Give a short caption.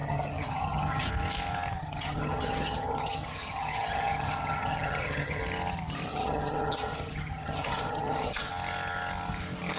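Backpack brush cutter with a cutting blade working through grass.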